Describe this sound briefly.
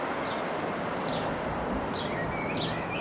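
Distant AgustaWestland AW109SP Grand New twin-turbine helicopter passing overhead, heard as a steady drone. Small birds chirp repeatedly over it.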